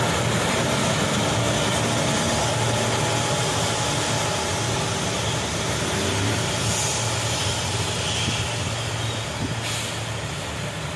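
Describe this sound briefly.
Three WAG-7 electric banking locomotives at the tail of a passenger train run past and draw away, a low steady hum over a rolling rumble that fades gradually as they recede.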